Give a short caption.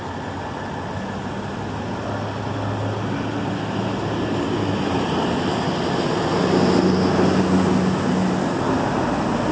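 Union Pacific freight train's cars rolling past on the rails, a steady rumble of wheels and cars.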